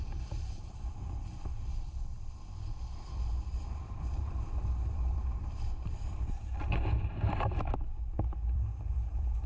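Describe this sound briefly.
Wind rumbling hard on the camera microphone.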